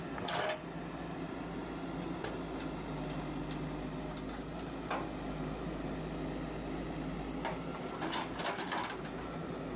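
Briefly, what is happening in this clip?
JCB backhoe loader's diesel engine running steadily under hydraulic load while the backhoe digs soil and loads it into a tractor trolley, with frequent sharp clanks and knocks from the bucket and boom, some in quick clusters. A thin high whine wavers in pitch throughout.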